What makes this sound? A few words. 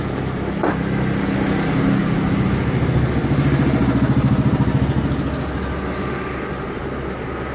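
vehicle engine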